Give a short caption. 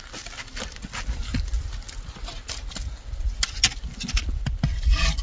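Irregular scrapes, crunches and rustles over a low rumble.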